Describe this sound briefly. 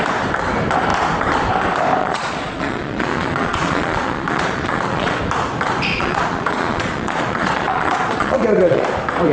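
Table tennis balls struck by rubber rackets and bouncing on the table in a fast, steady run of sharp clicks: a multi-ball drill in which the player hits the fed balls back with plain forehand and backhand meet strokes.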